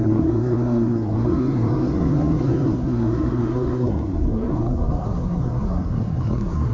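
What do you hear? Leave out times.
Honda XR200R's single-cylinder four-stroke engine running as the dirt bike is ridden. Its pitch rises and falls with the throttle.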